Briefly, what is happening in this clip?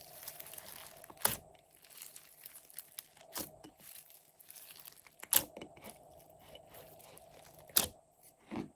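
Hands squishing, pressing and kneading glossy slime, making many irregular sharp sticky clicks and pops.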